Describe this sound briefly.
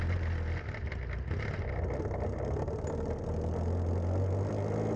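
Grass racing kart's small engine heard from on board, running hard at high revs.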